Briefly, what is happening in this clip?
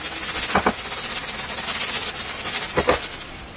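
Paint roller rolling paint across a board.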